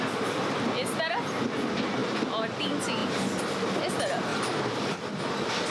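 Running noise of the 22164 Mahamana Express, an Indian Railways train on the move, heard inside a second-class chair car with its windows open: a steady, dense rumble of the coach on the track, with faint passengers' voices in the background.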